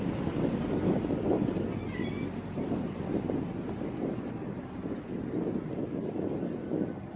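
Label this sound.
wind noise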